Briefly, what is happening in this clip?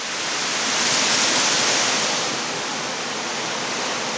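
Storm wind and heavy rain rushing steadily through the trees.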